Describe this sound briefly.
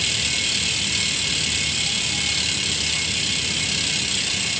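The freehub of an AMP Prime 45C rear wheel buzzing as the wheel coasts freely, its pawls clicking so fast that the ticks run together.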